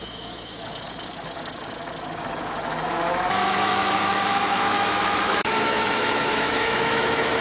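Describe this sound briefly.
Gyrocopter engine running steadily in the open cockpit.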